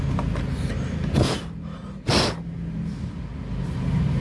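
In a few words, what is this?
blowing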